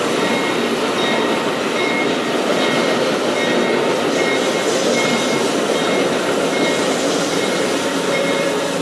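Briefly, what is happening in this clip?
Amtrak passenger trains rolling past on the tracks: a steady rush of wheel and rail noise.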